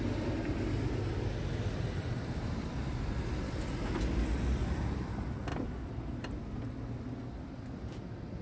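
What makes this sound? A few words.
truck engine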